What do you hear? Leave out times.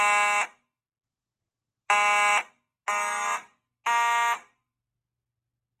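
Simplex horn strobes on a fire alarm panel's notification circuits sounding the temporal-3 evacuation signal.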